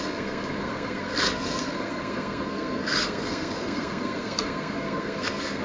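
Small kitchen knife cutting an onion on a wooden cutting board: a few soft cuts at irregular intervals over a steady background hiss.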